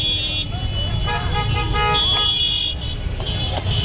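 Road traffic with a steady low rumble, and horns sounding in stretches over it as high, steady tones.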